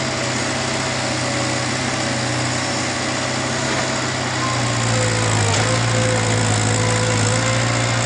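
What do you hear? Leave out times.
Kobelco SK03 excavator's diesel engine running steadily as the machine works the soil, with a wavering higher tone over the low engine note.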